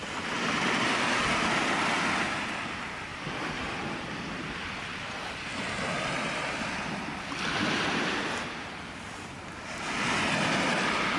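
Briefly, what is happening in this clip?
Small sea waves breaking and washing up a pebble beach.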